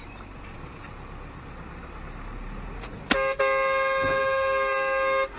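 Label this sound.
car horn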